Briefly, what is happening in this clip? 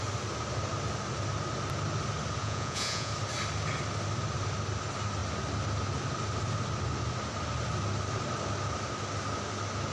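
Steady low rumble and rushing air noise with a constant high whine: a ceiling fan running, its airflow buffeting the phone's microphone.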